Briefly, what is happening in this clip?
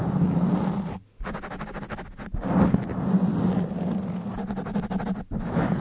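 Long fingernails scratching fast and hard on a microphone's foam sponge cover, a dense rough scratching with a deep rumble, broken by a few brief pauses.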